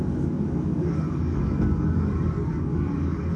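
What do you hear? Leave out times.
Cat 568 log loader's diesel engine running steadily under hydraulic load while the grapple swings and stacks pulp logs onto a log truck.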